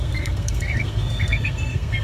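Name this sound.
duckling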